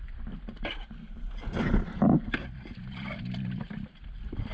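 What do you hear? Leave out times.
A catch of bigeye scad being handled and sorted in the hold of a small wooden boat, with a dip net alongside: irregular knocks, slaps and rattles of fish and gear against the boards.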